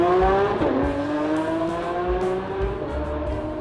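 Lamborghini supercar engine accelerating hard from a standing start, its pitch climbing, dipping once for a quick upshift about a second in, then climbing again as it pulls away and slowly fades.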